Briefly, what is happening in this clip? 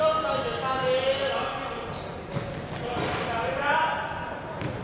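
Basketball game on a hardwood court in a large hall: the ball bouncing as it is dribbled, many short high sneaker squeaks, and players' voices calling out.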